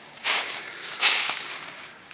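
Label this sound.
dove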